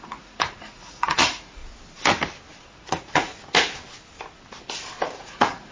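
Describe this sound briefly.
Lenovo IdeaPad 3 laptop's bottom cover being pressed back into place and the laptop handled and turned over: a dozen or so short, sharp clicks and knocks at irregular intervals.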